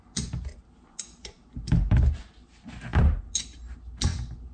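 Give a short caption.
Wrench loosening and backing out the flange bolts on an aluminium Roots supercharger (AISIN AMR300): irregular metal clicks and clinks.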